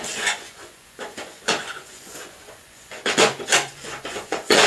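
Black plastic cabinet of a Symphonic CRT television being gripped and shifted on a carpeted floor. It gives a series of irregular knocks and clunks, the loudest just before the end.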